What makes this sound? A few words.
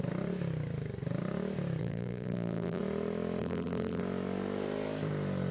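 scooter exhaust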